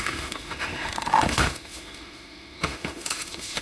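Paper being peeled by hand off a sticky cutting mat, rustling, with two louder crackles about one and a half seconds in, then a few soft clicks.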